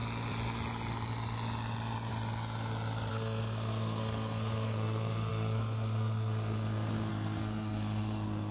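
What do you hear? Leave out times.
BM Volvo diesel tractor engine running flat out at steady, high revs under full load as it drags a weight-transfer pulling sled, its exhaust smoking black.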